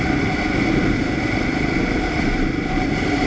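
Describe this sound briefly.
Motorcycle engine running steadily while being ridden.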